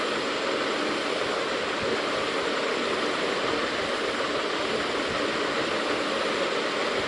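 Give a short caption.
A steady, even rushing noise that does not change: constant background hiss with no speech.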